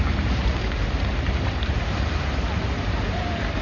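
Ornamental fountain jets splashing down into a pool: a steady, rain-like hiss of falling water over a low rumble.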